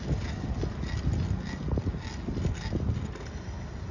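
Wind buffeting the microphone and tyres rumbling on asphalt as a mountain bike is ridden along the road.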